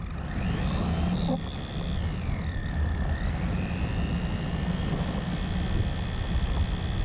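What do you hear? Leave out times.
Traxxas radio-controlled car driving on asphalt, heard from a camera mounted on it: a motor-and-gear whine rises and falls in pitch with the throttle over a steady rumble of tyres on the road.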